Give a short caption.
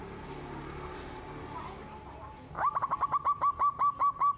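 Young zebra dove (perkutut) cooing.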